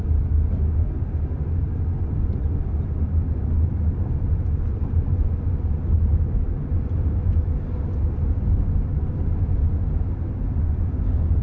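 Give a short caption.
Cabin noise of a Jaguar I-Pace electric SUV driving at road speed: a steady low rumble of tyres and road.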